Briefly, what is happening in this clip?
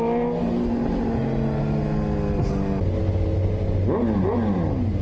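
Sport motorcycle engine accelerating through the gears.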